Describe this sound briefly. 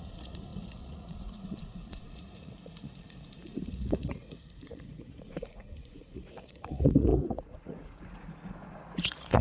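Underwater sound from a submerged camera: irregular low rumbling of water moving around the housing, with many sharp clicks and crackles.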